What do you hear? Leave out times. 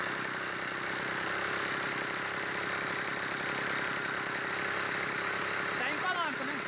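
Small Yanmar KT30 two-stroke, air-cooled single-cylinder engine running steadily.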